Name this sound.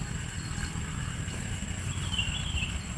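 engine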